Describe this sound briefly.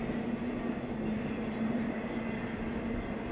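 Freight train cars rolling past steadily: a continuous rumble of steel wheels on rail with a steady hum.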